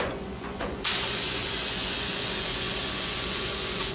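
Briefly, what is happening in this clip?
Gravity-cup air spray gun spraying activator onto water-transfer printing film floating on the water.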